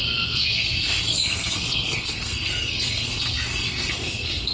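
Outdoor ambience: many small birds chirping and twittering over a steady low rumble.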